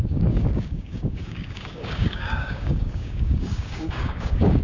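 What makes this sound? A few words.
wind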